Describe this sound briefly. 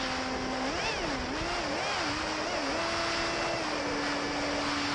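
Onboard sound of an 8S electric FPV flying wing in flight: a constant rush of wind over the camera with the brushless motor and propeller whining underneath.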